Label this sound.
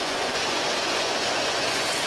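river water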